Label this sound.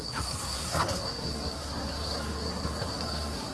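insect, jet airliner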